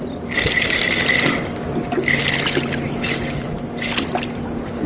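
Spinning reel cranked in short spurts, a whirring about five times with pauses between, as a bucktail jig is worked back for Spanish mackerel.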